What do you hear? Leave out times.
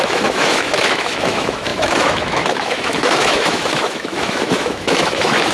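A hunter's footsteps pushing through marsh cover.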